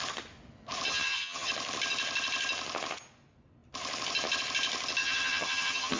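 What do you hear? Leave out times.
A&K Masada electric airsoft rifle (AEG) firing on full auto in four bursts: two short ones.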